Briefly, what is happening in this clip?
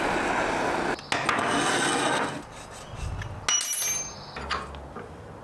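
A run of quick sharp taps and scrapes on the metal pump base.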